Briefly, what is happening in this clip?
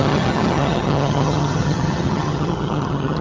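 Freight train rolling past.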